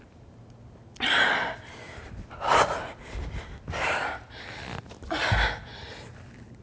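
A woman breathing hard in short, sharp gasping exhales, about four or five puffs spread out, from the exertion of doing burpees. Two dull low thumps are heard, one past the middle and one near the end.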